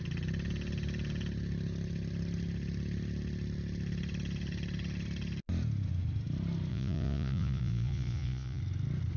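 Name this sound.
ATV engine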